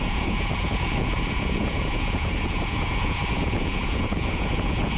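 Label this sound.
wind noise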